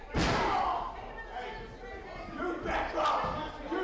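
A wrestler's body slams down onto the ring with one loud bang about a third of a second in. The crowd shouts and yells in reaction, swelling again near the end.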